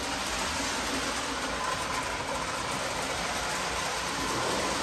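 O gauge model train, an Erie Alco diesel pulling a mixed string of cars, running along three-rail track: a steady rumble of metal wheels and motor.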